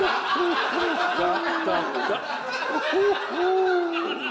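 Studio audience laughing, with a voice drawn out in long, held tones over the laughter.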